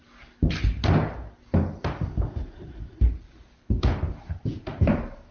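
A series of about six dull knocks and thuds at irregular intervals, like wooden doors, drawers or floorboards being handled or walked on.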